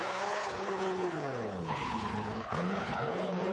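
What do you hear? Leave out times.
Porsche 911 rally car's flat-six engine revving hard and dropping back several times as the driver goes on and off the throttle, with the tyres skidding as the car slides through a corner.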